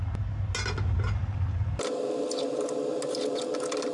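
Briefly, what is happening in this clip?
Cooking at a saucepan on a gas stove.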